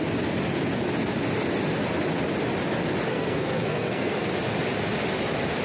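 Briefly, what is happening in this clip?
Ocean surf breaking on a sandy beach.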